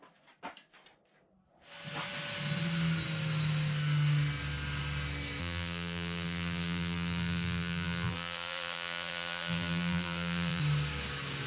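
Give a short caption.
Electric grinders grinding a steel knife blade made from an old bearing.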